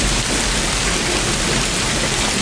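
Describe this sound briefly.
Steady rain.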